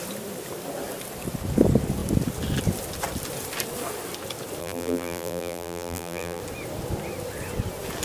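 Open-air ambience with a small bird chirping several short, repeated notes in the second half. A few low rumbles come about two seconds in.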